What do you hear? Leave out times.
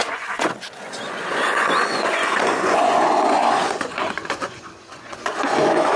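Skateboard wheels rolling on a concrete bowl, the rolling noise swelling and fading as the riders carve.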